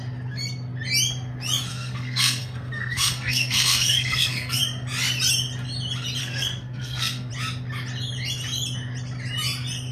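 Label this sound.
lorikeet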